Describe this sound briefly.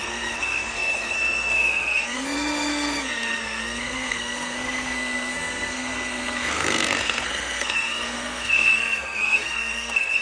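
Electric hand mixer beating softened cream cheese in a bowl: the motor runs steadily throughout, its pitch dipping and rising slightly as the beaters work through the thick cheese.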